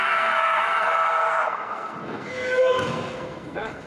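Kendo fighters' kiai: a long, high, sustained shout lasting nearly two seconds, then a second, lower and shorter shout about two and a half seconds in.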